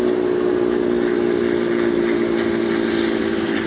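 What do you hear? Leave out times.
Sentry 10v2t dual-tone outdoor warning siren winding down after its Alert signal: its chord of tones slowly sinks in pitch and fades.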